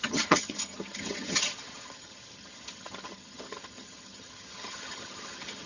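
Close handling noises: a quick run of rustles and light clinks in the first second and a half, then quieter with a few faint ticks.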